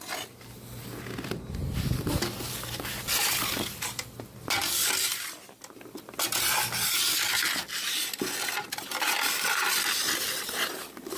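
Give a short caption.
Snow shovel blade scraping and scooping snow across deck boards: repeated rough scrapes at an uneven pace, mostly short.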